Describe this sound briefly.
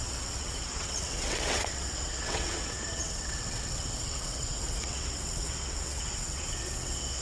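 Steady chorus of forest insects, several high-pitched tones droning without a break.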